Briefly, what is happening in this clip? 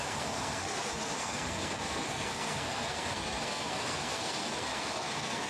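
Calm sea surf, a steady rush of waves mixed with wind on the microphone.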